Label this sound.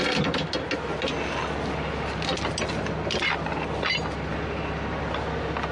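chain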